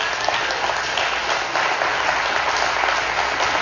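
Congregation applauding: many hands clapping in a steady patter, fairly quiet and even.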